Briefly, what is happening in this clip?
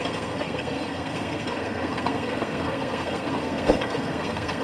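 Rice combine harvester running steadily as it cuts standing rice: engine, cutter bar and threshing machinery make a dense, rhythmic clatter.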